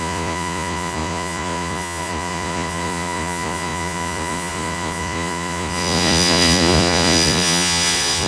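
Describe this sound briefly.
Steady aircraft engine drone with a constant high whine, its character shifting abruptly a couple of times.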